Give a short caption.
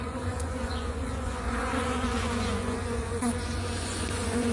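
Honeybee workers buzzing in a steady, even hum over an open hive.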